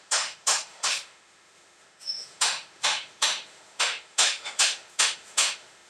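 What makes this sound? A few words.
knocking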